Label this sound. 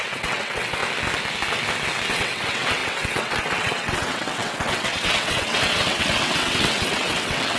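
firecracker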